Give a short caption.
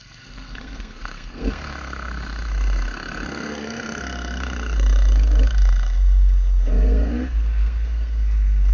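Dirt bike engine running and revving up and down while riding, with heavy wind buffeting on a helmet-mounted microphone.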